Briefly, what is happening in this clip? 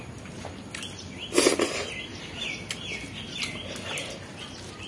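Eating by hand: wet mouth sounds and chewing of rice and dal.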